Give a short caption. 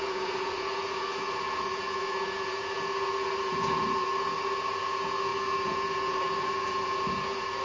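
Electric drive of a motorised ceiling bed lowering the bed.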